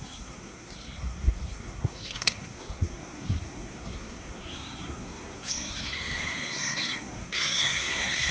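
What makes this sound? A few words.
gull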